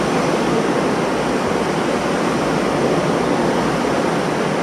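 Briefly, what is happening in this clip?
Ocean surf washing onto a beach: a steady, unbroken rush of waves with no separate crashes standing out.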